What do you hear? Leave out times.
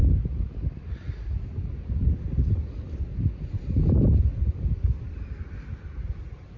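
Wind buffeting the microphone in irregular low gusts.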